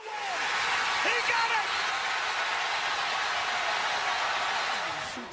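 Steady loud crowd noise, cheering with shouting voices in it, fading out about five seconds in.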